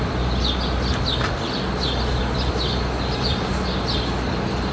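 Small birds chirping: short high chirps repeating unevenly, two or three a second, over a steady low background rumble.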